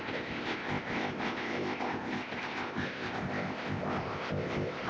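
Crowd noise: many people clapping and talking at once, a dense steady clatter of applause with chatter.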